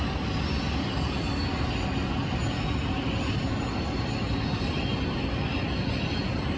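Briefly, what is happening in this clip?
Yamaha dirt bike's single-cylinder engine running at low revs, a steady low rumble, as the bike rolls down a steep grass slope.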